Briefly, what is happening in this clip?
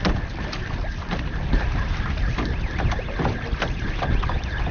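Water rushing and splashing along an outrigger canoe's hull and float as the crew paddles, with irregular splashes of paddle blades entering the water. Wind buffets the microphone with a low rumble.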